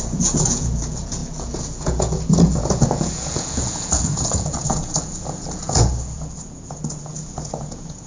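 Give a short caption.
Kittens scrambling about on cardboard.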